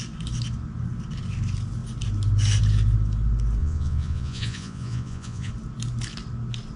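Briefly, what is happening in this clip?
Thin adhesive copper foil tape being peeled from its backing and pressed down by hand, a run of scattered crinkling and ticking rustles. A low steady hum runs underneath.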